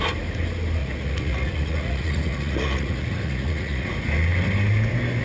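Off-road 4x4 engines running at a distance as low, steady rumbling, with one engine revving up louder about four seconds in as a vehicle starts up a steep climb.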